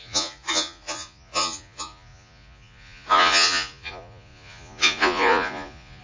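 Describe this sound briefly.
Steel spoon and ladle clinking and knocking against an aluminium cooking pot.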